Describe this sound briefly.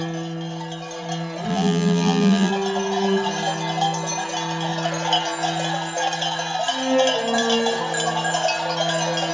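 Many bells on a grazing flock of sheep and goats clinking and clanking continuously, with a slow line of held low notes beneath them.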